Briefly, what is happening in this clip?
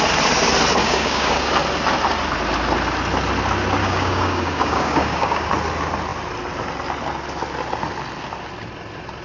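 Tow truck's engine running as it pulls in towing a jeep on its wheel-lift, with a steady low hum throughout.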